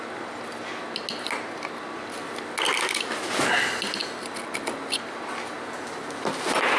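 Pliers clicking and scraping on a small retaining pin in a plastic rifle stock's forend, with knocks from the stock being handled; the two loudest clicks come about two and a half seconds in and near the end.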